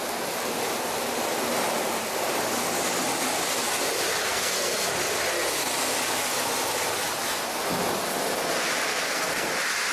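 Water jet spraying onto a car's bonnet to rinse it: a steady rushing hiss that grows louder as the jet moves over the paint, loudest near the end.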